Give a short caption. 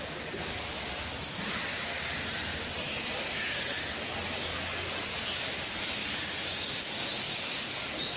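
Several electric RC touring cars racing, their brushless motors whining in repeated short rising and falling sweeps as they accelerate and brake through the corners, over a steady hiss.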